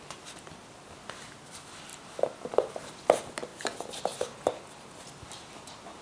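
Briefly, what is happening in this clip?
American Hairless Terrier puppy chewing and pawing at a small ball on a plush toy, giving irregular clusters of short, sharp clicks and taps.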